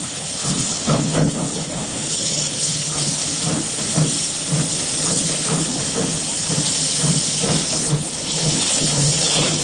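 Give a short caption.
Industrial saddle-tank steam locomotive pulling away with a coach, its exhaust chuffing in a regular beat that grows louder as it draws near and passes.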